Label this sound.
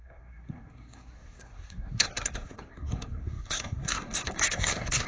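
ratchet wrench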